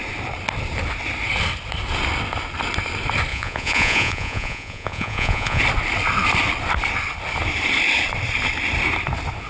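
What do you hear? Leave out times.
Rushing scrape of snowboard edges over packed snow while riding fast downhill, with wind rumbling on the action camera's microphone.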